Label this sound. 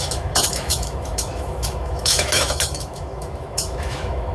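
kitchen utensils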